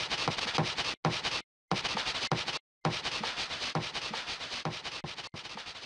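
Chalkboard eraser scrubbing across a chalkboard in quick back-and-forth strokes. The strokes come in three runs with brief breaks between them, and the last run grows fainter.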